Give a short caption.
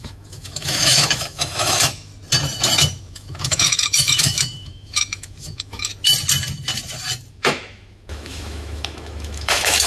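Metal motorbike parts (brake disc, disc adapter, bolts) clinking and clattering as they are handled and set down on a tile floor.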